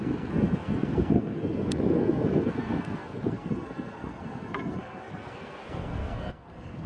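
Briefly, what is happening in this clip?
Night city street ambience: passing car traffic and a general low rumble, with wind buffeting the microphone. The background changes abruptly several times.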